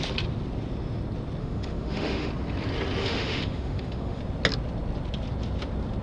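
Wind rumbling on the microphone and water washing and splashing against the hull of a small sailing trimaran, with swells of hiss, and a single sharp click about two-thirds of the way through.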